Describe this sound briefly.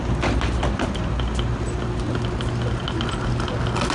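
Clicking and clattering of wheeled suitcases and footsteps on the floor.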